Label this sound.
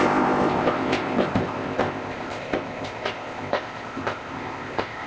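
train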